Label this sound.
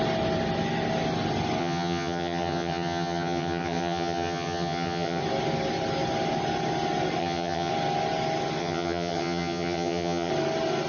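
machinery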